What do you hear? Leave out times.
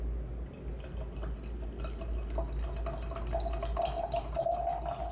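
Tea pouring in a thin stream from a small zisha clay teapot's spout into a glass pitcher: a steady trickle with a faint tone that rises slightly as the pitcher fills.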